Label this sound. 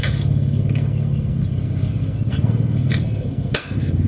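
anvil strikes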